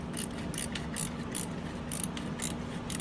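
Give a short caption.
A band clamp on a stovepipe joint being tightened with a screwdriver: a run of quick, irregular metallic clicks as the screw is turned, cinching the telescoping pipe section into the elbow.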